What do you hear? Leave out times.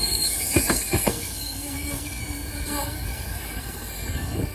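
MBTA diesel commuter train passing close.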